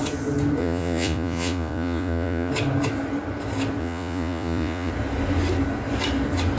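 Small metal spatula scraping and pressing wood filler into woodworm holes in a wooden chair leg: soft scrapes and light clicks at irregular moments, over a faint steady hum.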